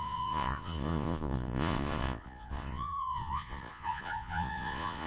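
Two women riders screaming and shrieking with laughter on a slingshot ride, in long, high, wavering cries, over the rush of wind on the microphone.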